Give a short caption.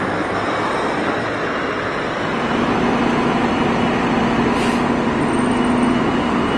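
City transit bus pulling away and passing close, its engine and drive rising in pitch as it accelerates. Afterwards another bus idles with a steady low hum.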